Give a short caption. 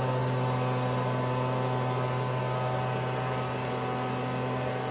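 Gas-powered leaf blower engine running steadily, a constant drone that slowly grows quieter as the distance to it increases.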